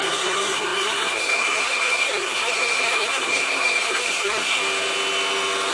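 Mitsui Seiki HJ63A CNC horizontal machining center running: a steady machine hum and whine over a hiss, with a thin high tone that comes in about a second in and fades near the end.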